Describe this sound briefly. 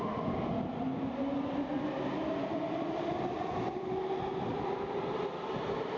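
Tokyu 2000 series electric train pulling away from the platform. Its VVVF inverter and traction motors whine: a falling tone settles onto a steady note.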